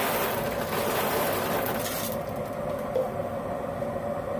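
Whole coffee beans poured out of a plastic Ninja single-serve blender cup into a paper coffee bag: the beans rattle and the bag rustles for about two seconds. A single click from handling the cup follows a second later.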